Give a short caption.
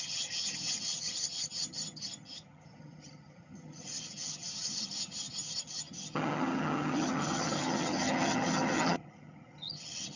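Barn swallow nestlings, about two weeks old, begging in a rapid raspy chorus of many quick calls as a parent comes to the nest to feed them.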